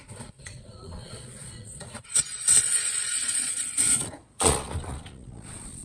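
Airbrush spraying in one hissing burst of about two seconds, with light clicks before it and a knock just after it stops.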